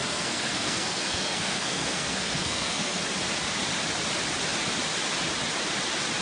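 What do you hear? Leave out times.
Mountain-stream waterfalls spilling over rock ledges and boulders into pools: a steady rush of falling water.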